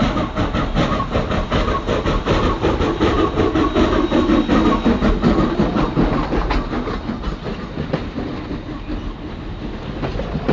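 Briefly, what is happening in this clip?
Steam train passing close by.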